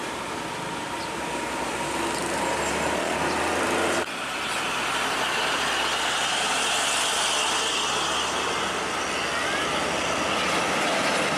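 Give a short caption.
Heavy diesel container trucks running on the road.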